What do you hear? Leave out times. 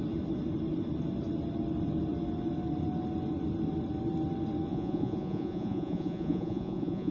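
Steady hum and rumble of a jet airliner's engines heard inside the cabin while taxiing.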